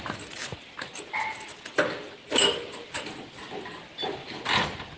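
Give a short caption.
Canaries moving about a wire cage: scattered light taps and knocks, irregular and faint, of feet landing on the wire and beaks pecking.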